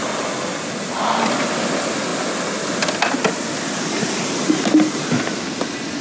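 Concept2 rowing machine's air flywheel whirring and slowly winding down, with a few sharp clicks and knocks about halfway through.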